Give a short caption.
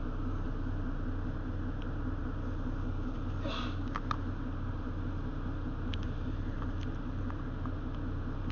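Mercedes-Benz Citaro city bus's diesel engine running at a steady idle, with no revving.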